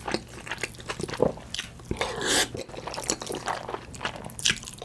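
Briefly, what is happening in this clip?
Close-miked eating of instant black bean noodles with spicy tuna: several long wet slurps as mouthfuls of sauce-coated noodles are drawn in from chopsticks.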